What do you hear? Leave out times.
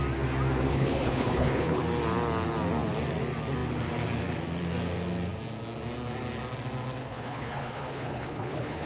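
Several winged 500-class micro sprint cars racing on a dirt oval, their engines revving hard with the pitch swinging up and down as they pass.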